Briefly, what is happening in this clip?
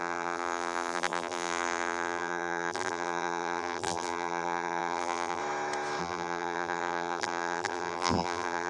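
A steady machine or electrical hum made of several fixed tones, with a few faint clicks and knocks over it.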